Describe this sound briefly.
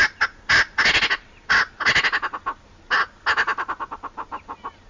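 A bird calling loudly.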